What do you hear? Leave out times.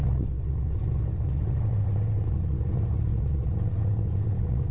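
Rock-crawling buggy engine running steadily under load.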